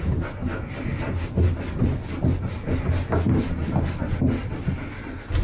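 A towel being rubbed over a wet Alaskan malamute's coat during drying: a run of soft, irregular rubbing strokes, loudest about halfway through.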